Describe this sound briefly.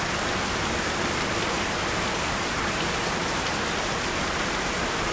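Steady rain falling during a thunderstorm: an even, unbroken hiss.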